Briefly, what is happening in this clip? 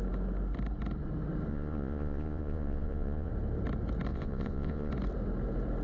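Racing go-kart engine running hard at speed, its note changing with the throttle around the lap.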